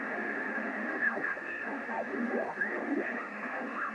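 Trio JR-599 communications receiver's audio hissing with band noise as its tuning knob is turned, with a steady whistle and several short falling and rising whistles as the dial sweeps across signals.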